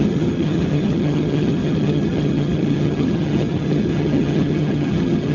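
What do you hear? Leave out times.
Steady cabin noise of an Airbus A320-family airliner climbing after takeoff: a low, even rumble of engines and airflow, with a faint high whine from the engines above it.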